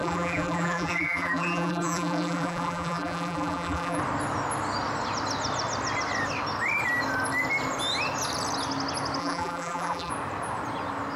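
Male common blackbird singing short fluty phrases, twice, with fast high twittering trills, over a steady low hum.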